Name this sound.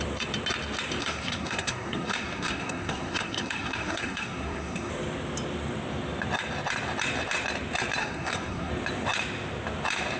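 metal tapping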